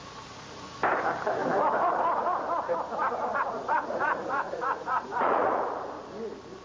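Trick exploding cigars going off: a sudden hissing fizz with a string of quick warbling whistles, then a final burst of noise that dies away.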